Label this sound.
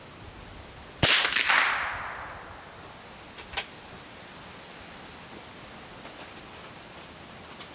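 gunshot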